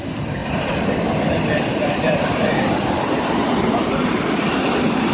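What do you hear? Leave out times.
Small waves breaking and washing up a sandy shore, the surf swelling and fading in slow surges.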